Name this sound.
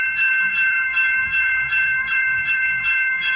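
crossing bell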